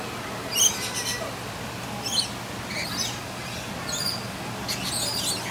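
Lorikeets giving short, shrill screeches and chirps, scattered irregularly, about eight over six seconds, over a low steady background hum.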